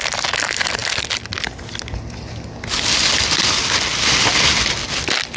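Foil trading-card booster pack wrapper crinkling and tearing as it is ripped open and crumpled in the hand, with a sharp crackle near the end.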